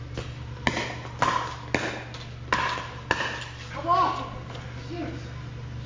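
Pickleball paddles striking the plastic ball in a fast exchange at the net, a sharp pock about every half second for a few seconds before the rally stops, with one more knock near the end. Under it runs a steady low hum, and a brief squeak or short call comes just after the hits end.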